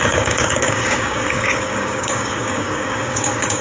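Computer keyboard keys clicking faintly: a quick run of key presses in the first second, a single click a little past halfway, and a few more near the end.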